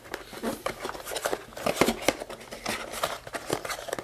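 Paperboard product box being opened by hand: irregular soft scrapes, rustles and small clicks as the end flap is pulled open and the inner tray is slid out.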